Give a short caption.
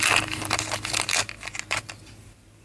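Hands handling the small plastic pieces of a Kinder Joy toy and its plastic capsule.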